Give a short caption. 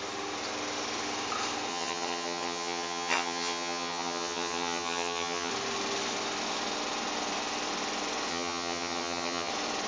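A steady mechanical whirring hum, with a few faint knocks.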